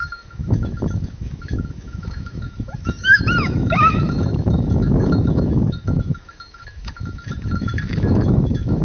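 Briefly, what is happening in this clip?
Small bells tinkling faintly and continuously in the distance, over repeated low rumbling gusts of wind on the microphone.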